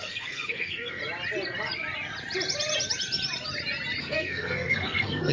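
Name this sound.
songbird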